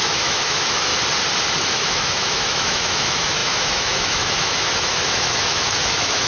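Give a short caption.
Heavy thunderstorm rain falling steadily as a constant hiss.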